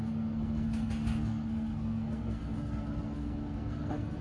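Steady low mechanical hum with a constant pitch, with a faint short squeak about four seconds in.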